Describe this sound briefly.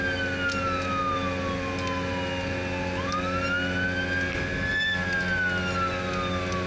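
Emergency siren in wail mode.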